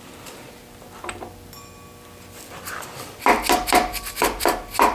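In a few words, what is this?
rubber mallet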